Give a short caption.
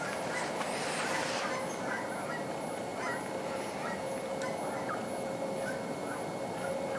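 A distant flock of waterfowl calling: many short calls scattered throughout, over a steady background rush.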